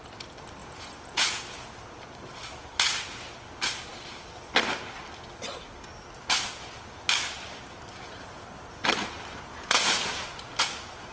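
About ten sharp cracks and slaps at uneven intervals of roughly a second: a silent drill platoon's hands slapping M1 Garand rifles and heels striking the pavement in unison as the rifles are worked and the column marches, with no spoken commands.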